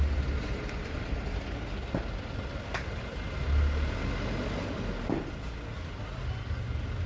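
A crane truck's diesel engine running with a low rumble that swells a few times, and three sharp knocks at about one and a half, two and a half and four and a half seconds in.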